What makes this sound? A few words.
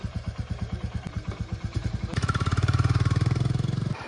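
motorcycle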